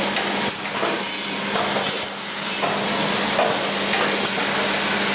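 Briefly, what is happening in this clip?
Automatic cup filling and sealing machine running.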